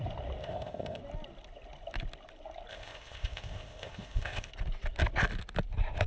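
Water sloshing and bubbling heard through an underwater camera housing, with a wavering gurgle and low rumble. In the second half comes a quick run of knocks and clicks.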